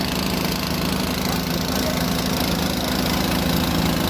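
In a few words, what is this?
engine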